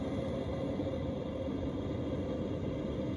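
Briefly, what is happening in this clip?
Gas burner running steadily under a wok of braising liquid bubbling at a low simmer.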